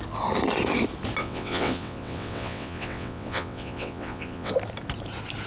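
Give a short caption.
Close-miked wet chewing and mouth noises of someone eating yogurt-coated century eggs.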